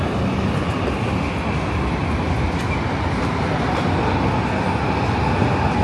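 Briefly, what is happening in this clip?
Steady city street traffic noise.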